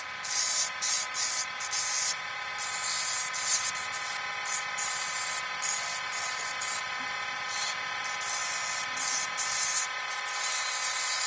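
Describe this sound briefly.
Wood lathe running with a steady motor whine while sandpaper is held against the spinning wooden spindle, adding a scratchy hiss that comes and goes as the paper is pressed on and lifted off.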